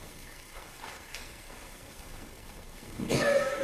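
Hushed church room tone during a pause for silent prayer, then near the end a short cough from someone in the room.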